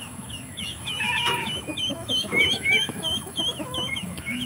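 Ducklings peeping: a quick, steady run of short, high peeps, about three or four a second, with a few lower calls from adult birds underneath.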